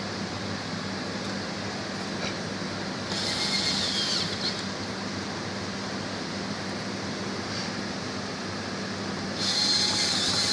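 Cordless drill driving screws into a sheet-metal electrical box cover, in two short runs about three and a half seconds in and about nine and a half seconds in. Under it, the steady hum of a running refrigeration condensing unit and its fan.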